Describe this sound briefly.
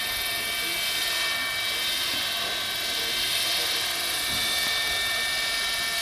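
Giant radio-controlled model helicopter with a five-blade main rotor in flight, giving a steady high-pitched whine over a continuous hiss.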